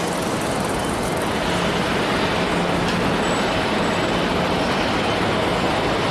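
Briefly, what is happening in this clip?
Steady city street traffic noise heard while cycling.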